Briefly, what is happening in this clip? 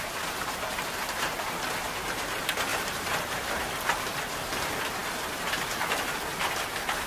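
Steady rain falling, with many individual drop hits standing out from the dense wash.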